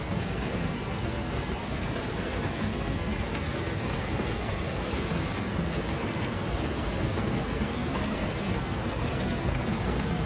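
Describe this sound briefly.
Steady rain falling on leafy trees, grass and a wooden deck: an even hiss with scattered drop patter.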